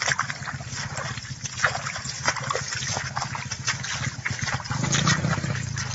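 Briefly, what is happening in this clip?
Footsteps squelching through wet rice-paddy mud and the rustle of a carried bundle of dry rice straw, in short irregular crackles.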